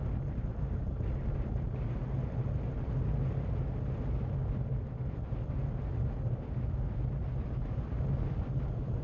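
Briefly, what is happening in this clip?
Steady, loud wind rush and low rumble on the camera's microphone during a fast downhill ride on a bike, with tyre noise from the road.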